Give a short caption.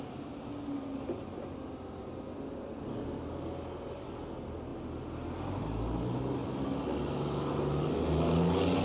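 Diesel engines of heavy quarry earthmoving machinery running.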